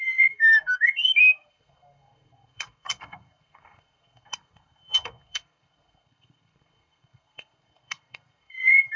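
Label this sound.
shama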